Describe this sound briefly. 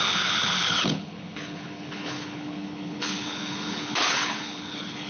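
Cordless drill-driver driving screws into an aluminium door frame.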